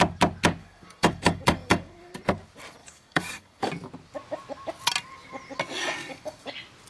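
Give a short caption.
A kitchen knife chopping red chilies on a wooden chopping board.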